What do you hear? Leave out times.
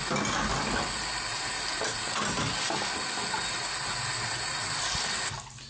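Dishes washed by hand at a stainless steel sink: a sponge scrubbing a plastic container under a steady hiss of running tap water, with a few knocks and clatters of dishware.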